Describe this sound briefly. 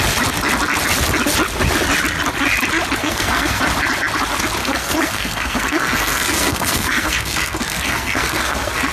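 A flock of mallards quacking continuously, many calls overlapping, as they crowd in for food.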